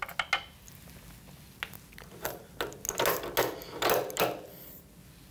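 A few light handling clicks, then about halfway through a quick run of clicks, clunks and short rattles as an RCBS Uniflow powder measure is worked to throw a powder charge into a brass case held under its drop tube.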